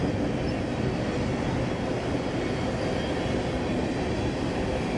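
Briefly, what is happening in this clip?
Freight train of covered hoppers and tank cars rolling past: a steady rumble and clatter of steel wheels on rail.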